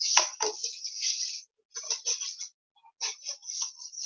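Paper cups and plastic straws being handled: short bursts of scraping and crinkling as a straw is pushed through holes punched near a paper cup's rim, with a couple of light knocks about half a second in.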